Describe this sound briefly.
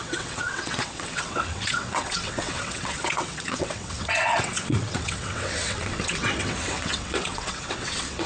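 Several people eating rice by hand: wet smacking and chewing.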